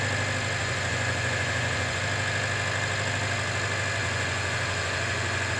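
Honda engine idling steadily, with a slight even pulse in loudness, during a vacuum-gauge check for the tight valve clearance that shows as a bouncing needle at idle.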